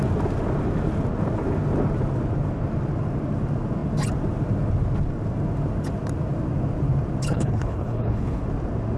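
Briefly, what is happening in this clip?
Blizzard wind and vehicle noise.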